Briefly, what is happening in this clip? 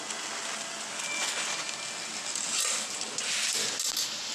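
N scale model passenger train running on the layout track.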